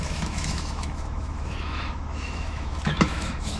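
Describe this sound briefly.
Fillet knife cutting a side off a jack on a plastic cutting board: faint slicing and scraping with a few light taps, over a steady low hum.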